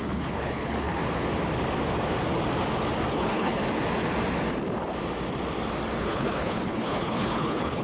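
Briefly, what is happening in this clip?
Steady drone of parked semi trucks' diesel engines running.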